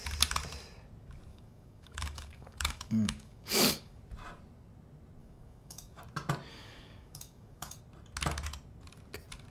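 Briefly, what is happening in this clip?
Typing on a computer keyboard: irregular keystrokes in short runs, with pauses between them.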